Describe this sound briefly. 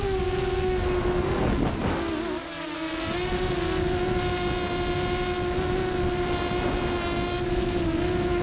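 A 5-inch FPV racing quadcopter's Multistar Elite brushless motors and propellers whine at a steady pitch, with air rushing over the on-board microphone.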